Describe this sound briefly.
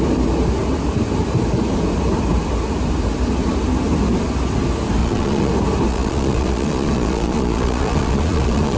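Interior running noise of a 2023 Siemens LRV4 light-rail car under way: a steady low rumble that swells and eases several times.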